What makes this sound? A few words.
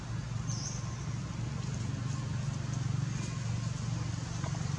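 motor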